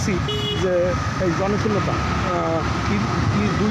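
People talking over the steady noise of street traffic, with a brief high-pitched tone about half a second in.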